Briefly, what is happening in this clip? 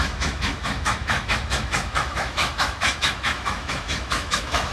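Norfolk & Western Class J 611 steam locomotive pulling away with its train: a string of sharp exhaust chuffs over a low rumble, the beat speeding up as the engine gathers speed.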